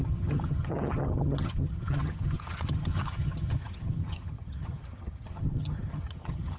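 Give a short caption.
Footsteps on a rough dirt path with dogs moving about, under a heavy low rumble on the microphone that surges and drops.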